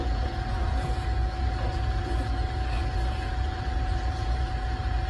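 Steady low hum of a nebulizer and oxygen unit running during a cat's inhalation and oxygen therapy, with a constant whine held at one pitch.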